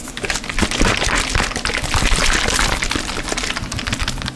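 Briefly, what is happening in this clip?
Close-miked ASMR handling sounds: dense, rapid crackling, rustling and tapping from hands and objects worked right at the microphone.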